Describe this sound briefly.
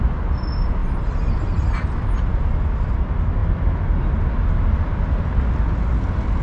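Steady road-traffic noise from cars and buses crossing the bridge.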